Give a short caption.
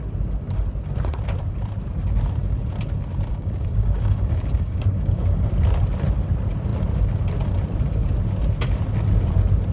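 A car driving on a rough, narrow forest road, heard from a dashcam inside the car: a steady low rumble of tyres and engine, with scattered small clicks and knocks from the uneven surface.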